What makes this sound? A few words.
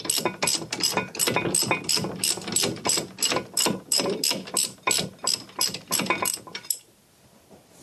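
ratchet wrench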